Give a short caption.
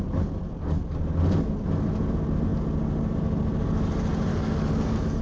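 Heavy truck diesel engine.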